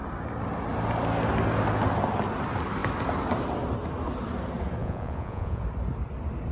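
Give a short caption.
Road-traffic and vehicle noise: a steady rumbling hum that swells and fades a couple of times.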